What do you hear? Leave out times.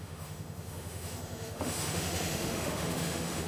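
A Nathan K5LA five-chime air horn on the lead EMD FP9A sounds the grade-crossing signal: long, long, short, long, over the low rumble of the approaching diesel locomotives.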